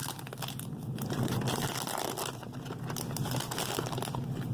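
Clear plastic shrink-wrap being torn and peeled off a phone box, crinkling and crackling in quick irregular bursts.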